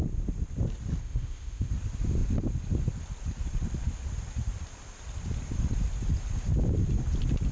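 Wind buffeting the microphone: an uneven low rumble that dips briefly about four and a half seconds in and picks up again near the end.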